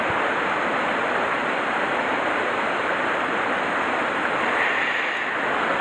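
Mountain stream running over rocks: a steady rush of water.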